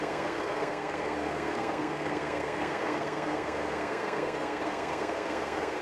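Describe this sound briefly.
Toro S-200 snowblower's small two-stroke engine running steadily at a fast, even speed on fresh fuel mix after sitting unused for years. The owner takes the smooth running to mean the only trouble was old dirty fuel.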